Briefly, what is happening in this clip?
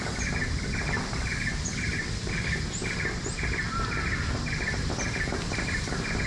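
Outdoor wildlife ambience.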